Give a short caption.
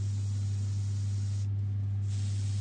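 Airbrush spraying paint onto small plastic model parts with a steady hiss that cuts off briefly several times as the trigger is released, over a steady low motor hum.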